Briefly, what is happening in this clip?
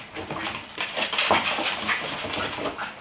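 Scottish terrier puppy playing on a hardwood floor: claws clicking and scrabbling and a hard toy clattering, with small puppy vocal sounds.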